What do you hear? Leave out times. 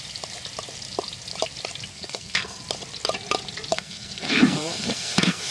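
Ground garlic sizzling in hot oil in a large wok, with a metal spatula scraping and clinking against the pan as it is stirred.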